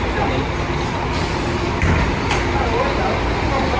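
A coach's luggage bay door shut about two seconds in: one sharp thump, then a lighter knock, over the steady low rumble of an idling diesel coach.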